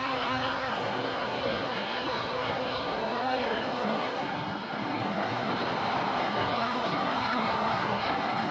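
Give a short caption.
Boeing 737-800's CFM56-7B turbofan engines running as the jet taxies.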